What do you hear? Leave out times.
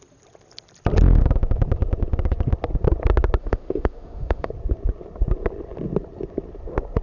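A camera plunged under the water's surface.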